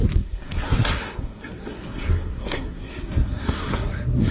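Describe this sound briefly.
A bar pushing an iced-up trailer strap down into a bucket of salt water.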